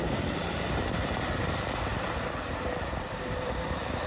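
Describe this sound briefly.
Farm tractor engine running steadily as it tills a flooded rice paddy, under a wash of noise from the mud and water.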